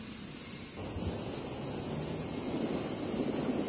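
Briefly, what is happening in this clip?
A steady, high-pitched chorus of summer cicadas droning in the trees.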